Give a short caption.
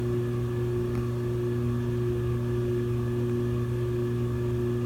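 Dayton 3C691 56-inch three-speed commercial ceiling fan's cast-aluminum motor running with a steady hum of several stacked tones.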